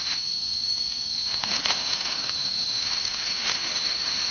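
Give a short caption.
Dry leaf litter rustling and crackling as a hand reaches in to pick a mushroom from the forest floor.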